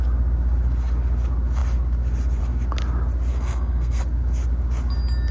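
Soft rustling and rubbing of a cleaning wipe being folded in the hands, over a steady low hum.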